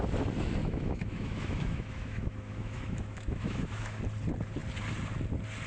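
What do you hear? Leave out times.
Small outrigger fishing boat under way: its engine running with a steady hum, water splashing off the hull and wind buffeting the microphone.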